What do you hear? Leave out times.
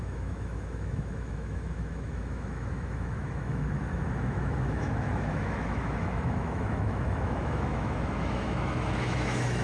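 City road traffic: a steady low rumble of passing vehicles.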